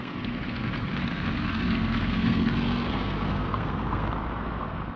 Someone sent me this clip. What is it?
Sound effects > Vehicles
seat ibiza
Car, field-recording, Tampere